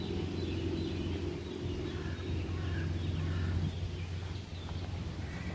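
Small songbirds singing and chirping faintly, with many short calls scattered throughout, over a low steady rumble.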